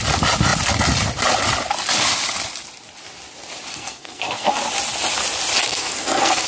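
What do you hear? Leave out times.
Malayan dwarf coconuts being picked by hand from a low palm: dry fronds and husks rustle.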